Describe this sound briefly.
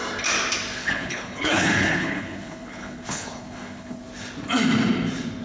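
A man breathing hard and forcefully, a loud exhale with each barbell press overhead.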